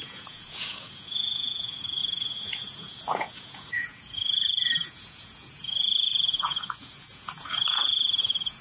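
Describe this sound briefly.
Tropical forest insects chirring in a fast pulsing trill over a steady high whine.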